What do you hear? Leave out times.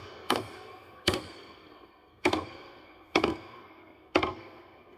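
Wooden ratchet of a model Leonardo da Vinci winch clacking as its iron crank is turned and the weight is hoisted: the pawl drops over the gear teeth.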